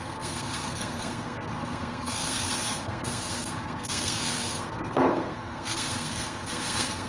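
Cooking-oil spray bottle hissing in several short sprays as oil is misted onto a plastic bowl cover to grease it. There is one sharp knock a little before five seconds in.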